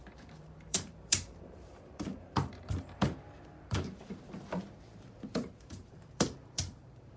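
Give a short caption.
An irregular run of sharp clicks and knocks from a black plastic mesh shelf unit's tiers and tubular legs being handled and fitted together by hand.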